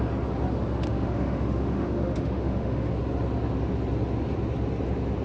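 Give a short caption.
JCB 3DX backhoe loader's diesel engine running steadily as the backhoe arm digs.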